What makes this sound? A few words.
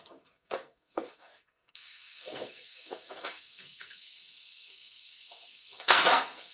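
air blow gun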